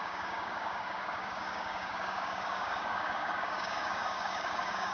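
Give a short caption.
Electric wood lathe turning a wooden bed leg.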